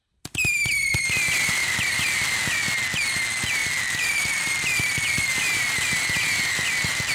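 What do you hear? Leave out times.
Pyroland 'Hass' 100-shot, 18 mm firework battery.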